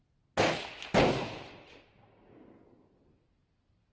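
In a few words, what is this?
rifle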